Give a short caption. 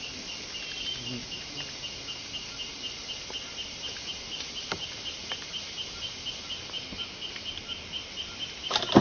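Forest insects calling.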